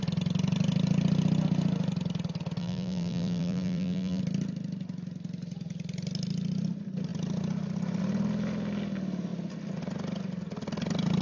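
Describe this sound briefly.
Dnepr sidecar motorcycle's flat-twin engine running under way.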